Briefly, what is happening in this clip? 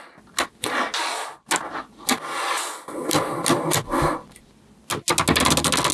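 Small magnetic balls clicking as they snap together one by one. Later come bursts of rapid clattering from many balls at once.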